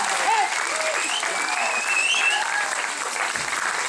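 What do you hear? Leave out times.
Applause from audience and performers, steady throughout, with cheers and whoops rising over the clapping.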